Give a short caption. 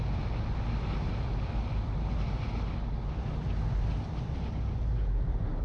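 Car engine running as the car drives along, with steady wind buffeting on the microphone and road rumble.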